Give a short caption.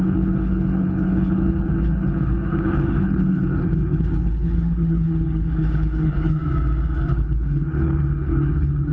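A 1.6-litre race car engine running hard, heard from inside the stripped cockpit, its pitch rising and falling with the throttle and gear changes through the corners.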